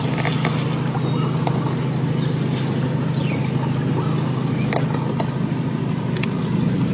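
Fish splashing and slapping in shallow muddy water, a few sharp splashes standing out, the loudest a little past four and a half seconds in, over a steady low rumble.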